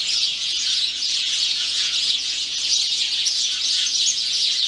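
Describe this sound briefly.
House sparrows chirping, a steady unbroken chatter of short chirps.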